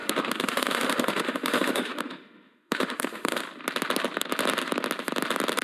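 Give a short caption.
A string of firecrackers (ladi) going off in a rapid, continuous rattle of small bangs.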